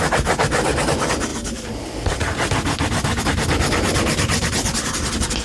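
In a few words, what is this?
drawing on paper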